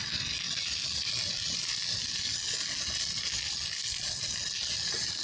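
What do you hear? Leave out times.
Ride noise from a bicycle rolling along a paved street: a steady hiss of tyres and air past the microphone.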